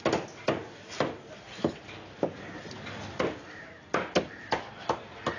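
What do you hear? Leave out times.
Large knife chopping a trevally into chunks, the blade striking hard through the flesh into a wooden board.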